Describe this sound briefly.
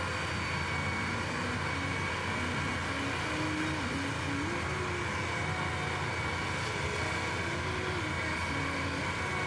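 Hot-water ice-drilling machinery running steadily: a continuous engine-like drone with a low hum and a thin, high, steady whine.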